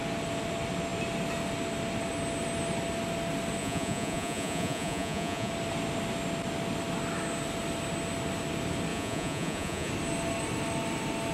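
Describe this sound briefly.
CNC metal spinning machine running, spinning and forming a metal bottle cylinder, with a steady hum and a high whine.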